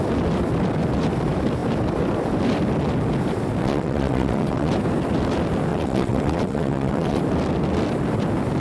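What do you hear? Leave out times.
Strong wind buffeting the microphone in a steady rush, with surf breaking on the shore underneath.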